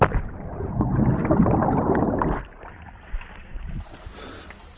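A person hits the water of a canyon pool with a sharp splash, followed by about two seconds of churning, bubbling water that stops abruptly. The sound is muffled for most of the stretch.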